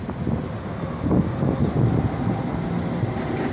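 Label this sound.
tram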